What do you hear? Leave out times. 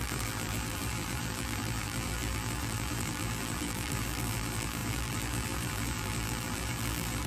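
Fuel-injected BMW four-cylinder engine idling steadily, running on LS coil packs in waste-spark ignition.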